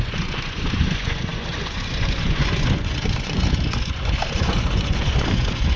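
Wind buffeting the microphone over the rolling noise of a Nanrobot Lightning electric scooter's wide tyres on a dirt-and-grass trail, a steady rumble that rises and falls with the bumps.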